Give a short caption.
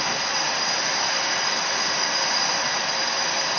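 Jet engines running steadily, a loud high whine with several held tones above a hiss.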